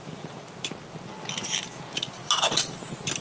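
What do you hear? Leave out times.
Rain dripping from the tree canopy: scattered, irregular drips and taps over a soft patter.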